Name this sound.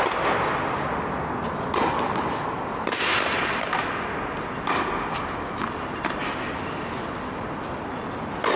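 tennis ball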